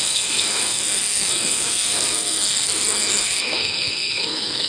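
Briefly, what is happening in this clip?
Insects buzzing in a rice paddy.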